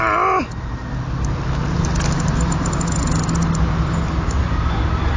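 A brief wavering wordless shout in the first half-second or so, then the steady low rumble of road traffic.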